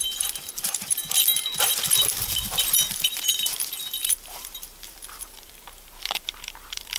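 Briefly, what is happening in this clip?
Metal tags jingling on a running Vizsla's collar.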